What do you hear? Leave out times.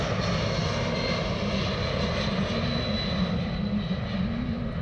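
Boeing C-17 Globemaster III's four Pratt & Whitney F117 turbofan engines at takeoff power as it lifts off and climbs away: a steady loud jet noise with whining tones that slide lower in pitch as it goes past.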